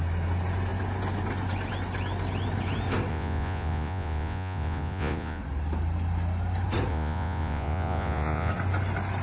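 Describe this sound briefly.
Heavy diesel earthmoving machinery running steadily with a low engine drone.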